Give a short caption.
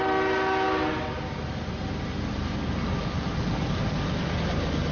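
Air horn of the CSX freight locomotives approaching a grade crossing.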